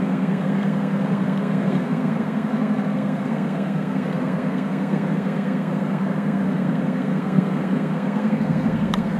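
A motor running steadily with an even low hum. Near the end a low rumble comes in under it.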